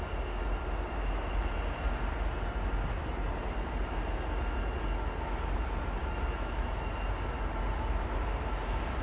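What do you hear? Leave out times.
Norfolk Southern double-stack container train approaching.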